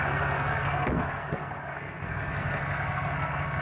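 A 6.7-litre Cummins diesel idling with a steady low hum. A single sharp clunk comes about a second in, with a fainter knock half a second later.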